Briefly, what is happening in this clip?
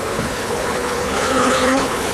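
A mass of honey bees buzzing right at the microphone: a freshly hived swarm crawling over the hive frames in a steady, dense hum.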